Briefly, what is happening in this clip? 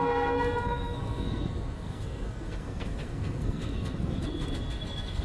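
A train running slowly with a steady rumble and scattered rail clicks.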